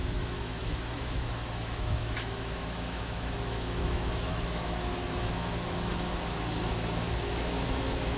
zeitraumexit, Mannheim - Kazimir Malevich, eight red rectangles
street cleaning machine, poor dog, 11 in the morning and they drink to life